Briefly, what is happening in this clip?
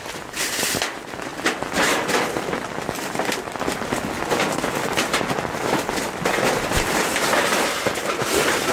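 Heavy rain pattering on the tent fabric, a dense, steady crackle of drops.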